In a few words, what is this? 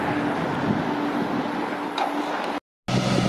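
truck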